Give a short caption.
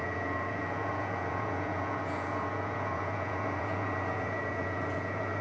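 HO scale model diesel locomotive leading a coal train toward the listener: a steady mechanical hum with a held whine that grows gradually louder as it nears.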